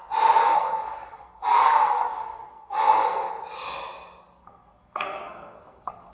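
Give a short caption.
A lifter's hard breathing during a heavy barbell back squat set.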